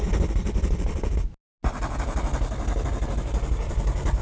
Sound effects > Objects / House appliances
Pencil scribbles/draws/writes/strokes fast for a long amount of time.